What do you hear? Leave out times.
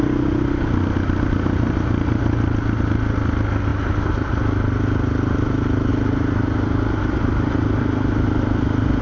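CCM 604e supermoto's single-cylinder four-stroke engine running under way, heard from the rider's seat.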